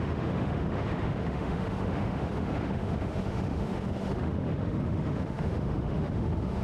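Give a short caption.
DJI Phantom 2 quadcopter's motors and propellers running steadily, heard from the camera mounted on the drone, with wind buffeting the microphone. The motor pitch wavers and several times steadies into a clearer hum as the motors adjust speed.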